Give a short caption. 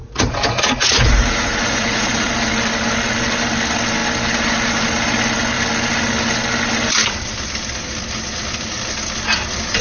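Jukebox record-change mechanism working between songs: a few clicks and clunks.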